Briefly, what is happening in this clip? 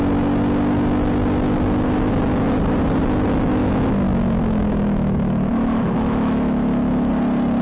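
Briggs & Stratton LO206 four-stroke single-cylinder kart engine running hard at race speed, heard close up from the driver's seat.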